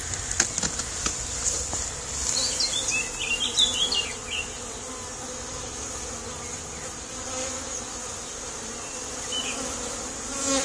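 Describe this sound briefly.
Buckfast honeybees buzzing around the entrance of a top bar hive: a steady hum of many bees from a newly hived swarm flying in and out.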